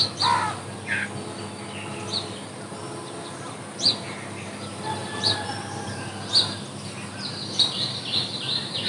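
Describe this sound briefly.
Birds chirping and calling at intervals.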